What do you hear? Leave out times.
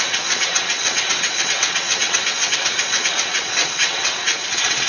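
Stuart Score twin-cylinder slide-valve model steam engine running on compressed air: a fast even patter of exhaust beats over a constant hiss of escaping air.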